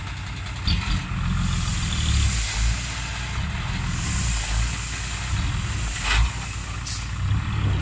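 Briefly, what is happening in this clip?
Hino Ranger six-wheel dump truck's diesel engine running steadily to drive the hydraulic hoist as the tipper bed rises and the sand load tips out.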